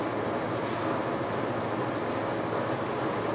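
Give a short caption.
Sidney Model 16 engine lathe running steadily under power: the herringbone-geared headstock and its spindle turn with an even mechanical running noise and a faint steady hum.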